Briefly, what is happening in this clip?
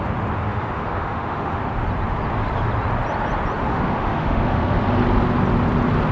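Motorcycle riding along a road.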